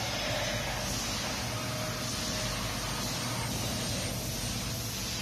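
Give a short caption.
TRUMPF TRUMATIC L 2510 CNC laser cutting machine running.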